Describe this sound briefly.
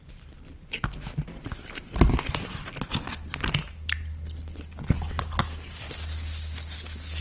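Close-miked eating: chewing and crunching with many short clicks, as from a plastic fork and containers. Later come swallows of soda from a plastic bottle. A low steady hum runs underneath.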